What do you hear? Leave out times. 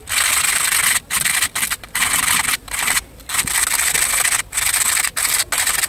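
Sandpaper rubbed by hand over the rusty armature of a small vacuum-cleaner motor, cleaning the rust off its core.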